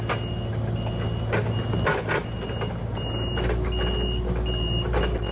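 Kubota mini excavator's diesel engine running under work, with a high beeping alarm sounding in short repeated beeps. Sharp knocks and cracks come at scattered moments.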